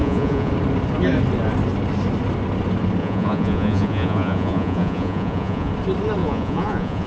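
A MAN city bus's engine running as the bus approaches slowly and draws close, its low hum growing stronger through the middle, over street traffic noise.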